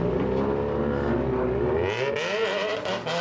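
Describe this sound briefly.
Car engines revving hard in a tunnel, the pitch climbing and falling in sharp sweeps.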